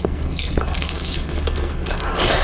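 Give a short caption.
Close-miked eating of curry and rice by hand: chewing with many short, sharp wet mouth clicks and an occasional crunchier bite, over a steady low hum.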